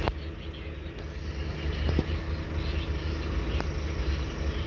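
Diesel engine of a Scania-chassis Alexander Dennis Enviro 300 single-deck bus, heard from inside the saloon as a steady low drone. It picks up again about two seconds in, and there is a sharp click near the start and a few faint interior rattles.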